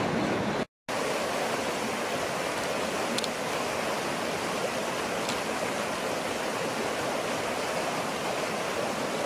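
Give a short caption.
Shallow stream water flowing, a steady rush.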